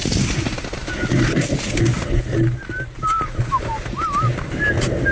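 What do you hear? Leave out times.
Wind rushing over the camera microphone and Völkl skis scraping over wet spring snow during a continuous downhill run, the noise rising and falling in level as the skier turns.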